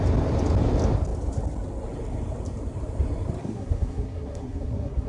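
Steady low rumble of a big truck's engine and tyres heard inside the cab at highway speed, with a louder, brighter rush in about the first second.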